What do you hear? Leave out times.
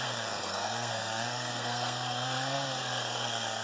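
Chainsaw cutting lengthwise along a log to rip out a board, running at high speed.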